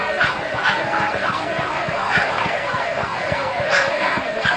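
Emergency-vehicle siren wailing in a fast yelp, each note falling in pitch, about three sweeps a second, with a regular low pulsing underneath.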